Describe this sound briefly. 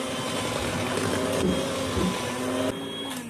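Electric hand mixer running with its beaters in brownie batter in a plastic bowl.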